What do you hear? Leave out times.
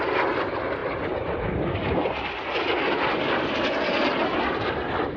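Loud roar of racing airplanes flying low and fast past the course, the engine noise swelling as they pass.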